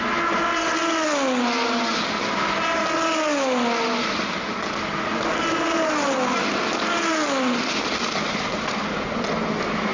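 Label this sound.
race car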